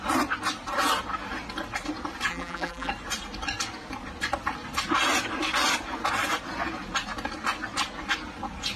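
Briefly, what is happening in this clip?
Close-up eating sounds: chewing and smacking on braised pork belly and rice, mixed with wooden chopsticks clicking and scraping against a ceramic bowl, in many short sharp clicks with pauses between.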